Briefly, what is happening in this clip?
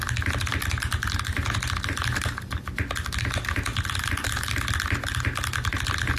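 Continuous fast typing on an NK65 EE mechanical keyboard with lubed Ergo Clear tactile switches on an aluminium plate and GMK doubleshot ABS keycaps: a dense stream of keystrokes with the chalky, slightly plasticky sound of that board and switch.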